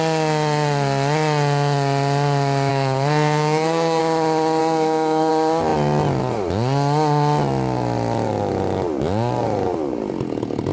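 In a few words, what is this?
chainsaw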